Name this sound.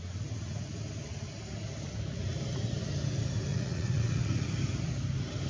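background rumble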